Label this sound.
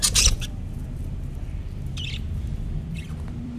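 budgie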